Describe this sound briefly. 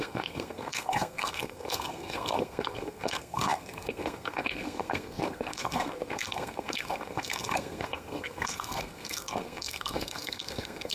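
Close-miked crunching and chewing of crispy boneless fried chicken, with frequent sharp crunches throughout.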